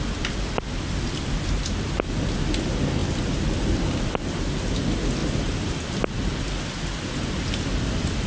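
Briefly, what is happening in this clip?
Thunderstorm.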